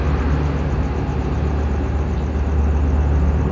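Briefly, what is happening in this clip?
Steady low background rumble with a hiss over it, unchanging and with no distinct events.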